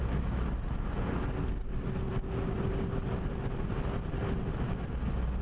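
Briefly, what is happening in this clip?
A car driving at speed: steady engine and tyre noise on the road.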